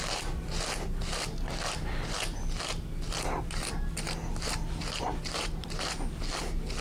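Slicker brush's wire bristles raked repeatedly through a dog's long ear hair, a quick rasping scratch on each stroke, about two to three strokes a second. The scratching means dead hair and tangles are still being pulled out; it stops once the ear is fully brushed out.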